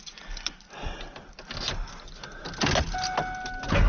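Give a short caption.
Scattered knocks and jangling keys from getting into a vehicle.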